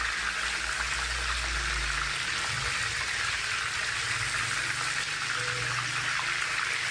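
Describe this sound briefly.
Chicken pieces deep-frying in hot oil in a pan.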